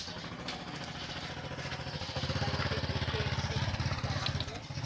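A small engine running steadily with an even low pulse, getting louder a little over two seconds in.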